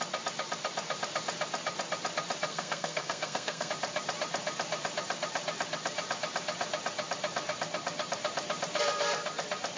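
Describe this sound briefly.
1919 Emerson-Brantingham 60 hp steam engine running under belt load, driving a threshing machine: a fast, even beat over a steady low hum.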